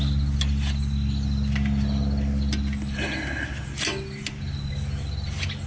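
Light metallic clicks and taps of hands working the choke and throttle linkage on a lawn tractor's flathead engine, with one sharper click a little past the middle and another near the end, over a steady low hum.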